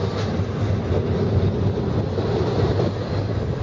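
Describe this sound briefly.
Double-stack container well cars of a BNSF intermodal freight train rolling past at close range: a steady rumble and rattle of steel wheels on rail.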